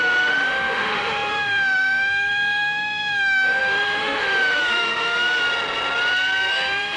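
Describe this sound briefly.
Police car siren sounding a steady high wail that wavers gently in pitch, over the engine and road noise of the pursuing car.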